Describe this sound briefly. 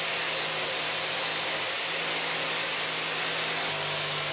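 14-inch high-speed abrasive cut-off saw, its thin abrasive wheel grinding through steel square tubing: a loud, continuous grinding with a steady high whine from the spinning wheel.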